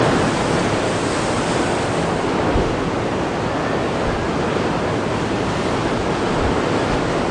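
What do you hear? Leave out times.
Heavy storm surf from 20-foot seas.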